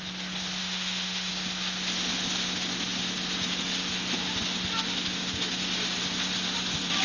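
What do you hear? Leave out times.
Green onion pieces sizzling in hot oil in a nonstick frying pan, turned with tongs that click against the pan, one sharp clack among them; after a short quieter break, beef strips sizzle steadily as they fry and are spread and turned, the sizzle slowly getting louder. A steady low hum runs underneath.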